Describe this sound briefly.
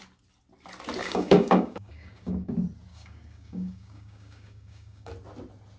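Water poured from a cup and splashed over a small dog in a foamy bathtub, in several bursts.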